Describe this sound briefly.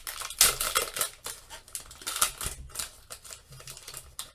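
Foil Pokémon Evolutions booster pack wrapper tearing open and crinkling as the cards are pulled out.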